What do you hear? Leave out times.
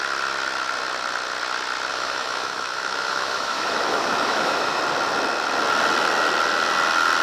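Paramotor engine and propeller running in flight, its pitch wavering up and down.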